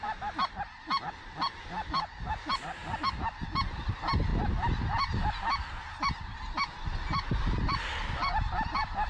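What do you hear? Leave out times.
A large flock of snow geese calling overhead, a dense, unbroken chorus of short high honks.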